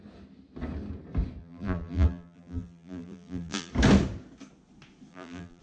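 Knocks and thumps of a stainless-steel GE dishwasher being shoved and worked into its under-counter cabinet opening, the loudest and longest about three and a half seconds in.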